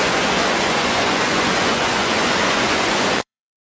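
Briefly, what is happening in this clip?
Small waterfall pouring into a rocky pool.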